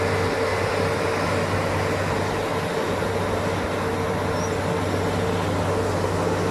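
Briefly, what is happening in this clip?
Demolition excavators running: a steady diesel machinery drone with a constant hum held at one pitch.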